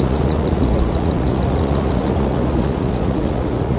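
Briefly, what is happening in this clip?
Outdoor ambience: a steady low rushing noise, with a fast, high, evenly pulsed chirping trill that runs in long stretches broken by short pauses.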